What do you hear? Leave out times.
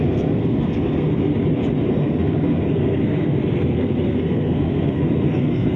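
Steady, unbroken cabin drone of a jet airliner in flight, heard from a seat over the wing, with a faint steady whine above the low rumble.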